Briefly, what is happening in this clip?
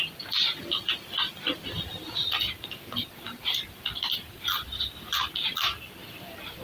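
Close-miked chewing of crunchy fried onion pakora.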